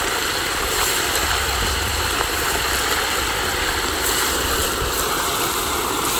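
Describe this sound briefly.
Chunks of raw pork frying in a copper cazo of very hot lard: a steady, loud sizzle and bubbling, with the fat chillando as more pieces go in.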